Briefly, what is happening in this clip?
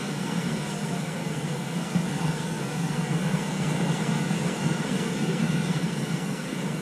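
Ocean surf breaking on a rocky shore.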